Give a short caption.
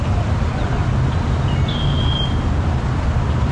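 Outdoor pondside ambience with a steady low rumble, while a bird gives three short whistled calls.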